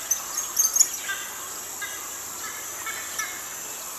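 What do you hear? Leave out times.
Small birds calling.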